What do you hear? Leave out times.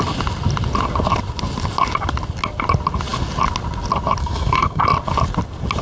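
Footsteps crunching and crackling through dry, matted dead vines and brush, with irregular snaps of brittle stems underfoot.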